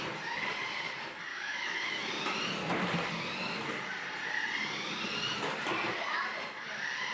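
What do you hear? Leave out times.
Battery-powered 1:10 scale RC Lamborghini Murcielago toy car driving, its electric motor and gears whining up and down in pitch as it speeds up and slows.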